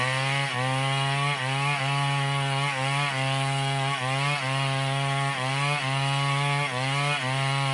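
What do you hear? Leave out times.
Large two-stroke chainsaw cutting trembesi wood at full throttle.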